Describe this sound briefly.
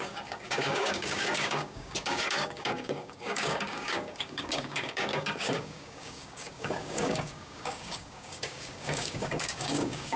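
Heathkit SB200 amplifier's metal chassis being slid out of its perforated steel case: irregular scraping and rubbing of metal on metal, with scattered knocks and clunks as the case is handled on the wooden bench.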